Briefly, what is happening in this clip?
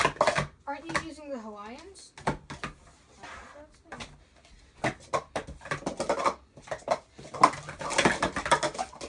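Plastic sport-stacking cups being stacked up and down at speed in a timed cycle run, a rapid clatter of cup rims knocking together and on the table mat in bursts.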